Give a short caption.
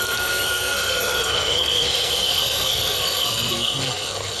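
Electric motors and gearboxes of radio-controlled scale crawler trucks whining as they climb a dirt trail.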